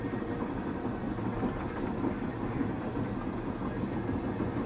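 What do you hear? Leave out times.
Caterpillar D6 bulldozer travelling, its diesel engine running steadily under the clatter of its steel tracks, with a steady whine over it.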